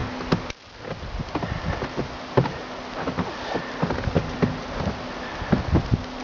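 Falling snow ticking and pattering irregularly on the deck and microphone, over a steady hiss, with a faint steady hum underneath.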